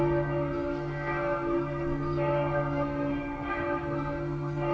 Limburg an der Lahn, Deutschland - various church bells, walking
walk through the narrow streets around the Limburger Dom, 6pm churchbells from the cathedral and others
(Sony PCM D50, DPA4060)